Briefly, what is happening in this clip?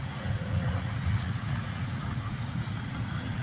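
Steady low rumble of distant street traffic, with a faint hiss of outdoor air over it.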